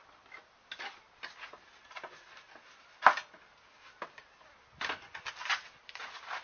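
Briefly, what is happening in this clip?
Irregular sharp knocks and clicks from tools and wooden boards being handled, with short scraping sounds in between.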